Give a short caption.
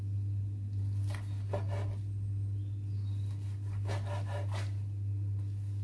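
A kitchen knife slicing through a rolled omelette onto a wooden chopping board.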